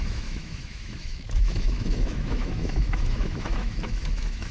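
YT Capra mountain bike descending a dirt forest trail at speed, heard from a camera on the rider: low wind rumble on the microphone and tyre noise on dirt, with scattered rattles and clicks from the bike over the bumps.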